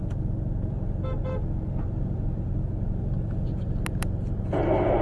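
Steady low rumble of the vehicle's running engine, heard inside the cab as it rolls to a stop. Two short horn-like toots come about one and a half seconds in, and a louder, harsher noise starts near the end.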